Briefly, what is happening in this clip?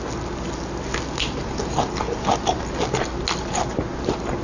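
A person chewing and biting roast lamb meat close to the microphone, with many small wet mouth clicks and occasional crunches.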